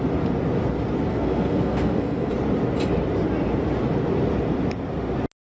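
Jet airliner cabin noise: a loud, steady, low roar with a few faint clicks. It cuts off abruptly about five seconds in.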